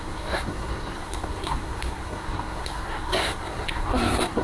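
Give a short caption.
Close-miked wet eating sounds: sticky clicks and smacks of a mouth biting and chewing a soft bun coated in melted chocolate, over a steady low hum.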